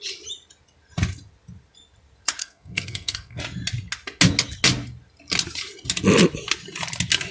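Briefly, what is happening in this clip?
Plastic keyboard housing being pried and pulled apart: sharp plastic clicks and cracks as its plastic rivets snap and the frame flexes.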